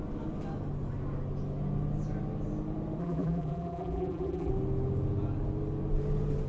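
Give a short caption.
Interior sound of a 2010 New Flyer D40LF transit bus under way, heard at floor level in the cabin. Its Cummins ISL9 diesel drones low and steps up and down.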